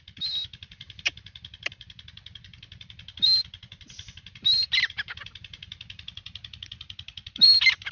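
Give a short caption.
A teetar (francolin) calling.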